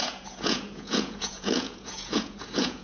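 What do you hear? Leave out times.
Bites and chewing of a block of green-tinted, packed crushed ice: a dense run of crisp crunches.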